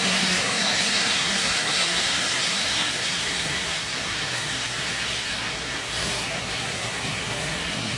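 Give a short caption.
Business jet's turbofan engines whining steadily as it rolls along the runway.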